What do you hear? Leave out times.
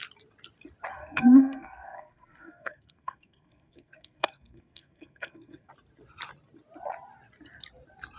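Close-miked chewing of a mouthful of spicy instant noodles, with many small wet mouth clicks and smacks.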